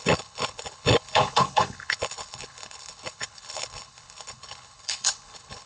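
A few short, sharp clicks in a quiet room: three close together about one and a half seconds in, and two more about five seconds in.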